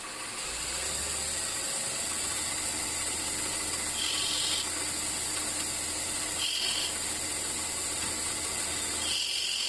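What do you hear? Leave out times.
Small benchtop metal lathe spinning up and running with a steady motor hum, a high whine coming and going while it turns a pool cue shaft.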